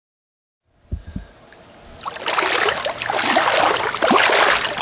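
A few dull knocks, then water splashing and sloshing, dense and crackly, building up from about two seconds in.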